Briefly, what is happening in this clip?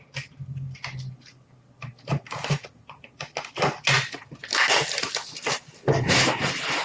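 Upper Deck hockey card packs being handled and torn open by hand, the wrappers crinkling and tearing in short irregular bursts.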